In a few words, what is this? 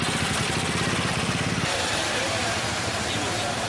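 bus engine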